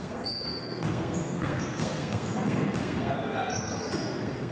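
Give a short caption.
Live basketball game sound in an echoing gym: a basketball bouncing on the court, sneakers squeaking in short high chirps and indistinct player shouts.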